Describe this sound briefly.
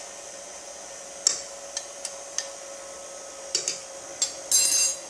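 KitchenAid stand mixer running steadily, its beater working cake batter in a stainless steel bowl as flour is added.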